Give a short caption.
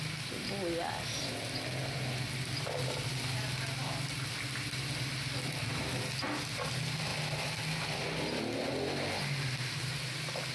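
Chopped onion and garlic sizzling in hot oil in a frying pan, over a steady low hum.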